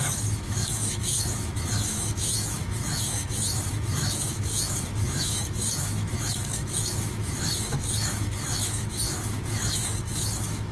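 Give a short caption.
Steel knife blade rubbed back and forth across a sharpening water stone in a quick, even rhythm of strokes, grinding the edge bevel.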